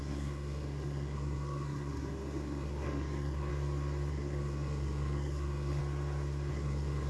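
D-bit grinder's electric motor and grinding wheel running, a steady hum made of several fixed low tones.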